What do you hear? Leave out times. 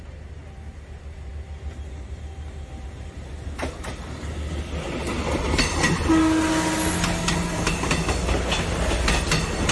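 A passenger train sounding its horn.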